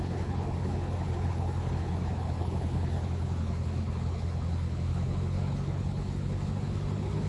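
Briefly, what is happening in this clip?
Cabin sound of a Cessna 172 in flight: the piston engine and propeller run steadily with a low drone and a constant rush of air.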